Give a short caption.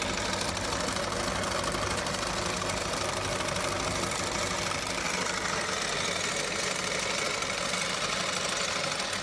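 Motor-driven cast-iron meat grinder running steadily.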